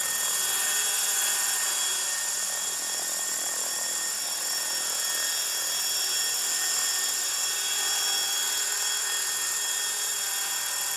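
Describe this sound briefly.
Frenzy 600E electric RC helicopter on a 5S battery hovering and flying about.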